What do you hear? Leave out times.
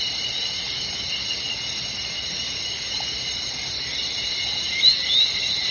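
Steady high-pitched chorus of insects.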